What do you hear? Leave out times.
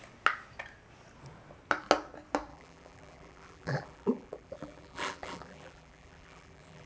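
A metal spoon clicking and scraping against a plastic bowl as a toddler eats yogurt, with small mouth sounds.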